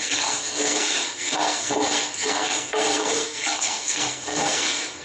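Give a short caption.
Sesame seeds poured into a non-stick kadhai with a soft patter.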